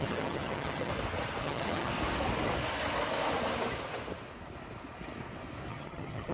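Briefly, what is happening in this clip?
Small crawler bulldozer's diesel engine running under load as it pushes gravel, with its steel tracks clanking and the gravel scraping and crunching.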